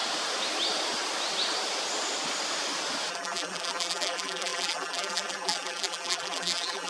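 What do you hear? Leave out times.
Steady forest background: an even rushing hiss with a faint high steady hum.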